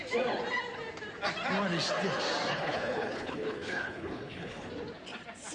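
Indistinct chatter: several voices talking at once, none clearly picked out.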